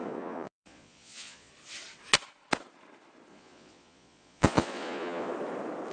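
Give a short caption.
Homemade 2.5-inch aerial ball shells firing.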